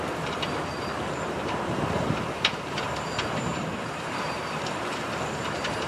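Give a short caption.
SM2 snow-removal train running along the track with a steady rumble.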